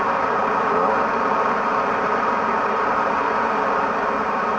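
Steady rushing of a river in flood.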